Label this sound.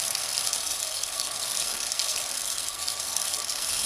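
lathe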